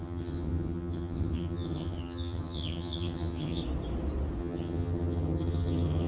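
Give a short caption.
Small birds chirping in quick, repeated twitters over a steady low outdoor rumble.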